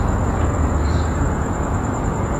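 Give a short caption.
Steady low hum and airflow hiss of an electric desk fan, with a thin high-pitched whine held throughout.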